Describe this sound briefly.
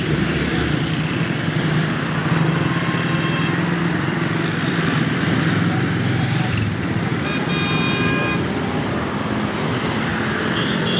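Road traffic running steadily past.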